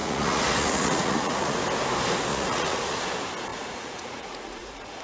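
Steady rush of heavy rain mixed with a diesel multiple-unit passenger train approaching on the line. The noise swells in the first second, then slowly eases.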